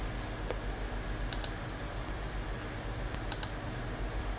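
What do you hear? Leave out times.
Computer clicking: a dozen or so short, sharp clicks at irregular spacing, over a steady low hum.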